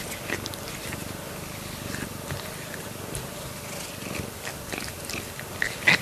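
Siamese-type cat purring close to the microphone, a soft steady low rumble. A few small clicks are heard, the loudest about five and a half seconds in.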